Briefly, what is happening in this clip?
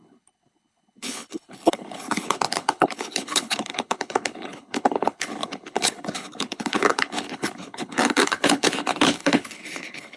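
Cardboard advent calendar doors being torn open, with scratchy tearing and scraping of cardboard under fingers. It comes in four bursts with short pauses between.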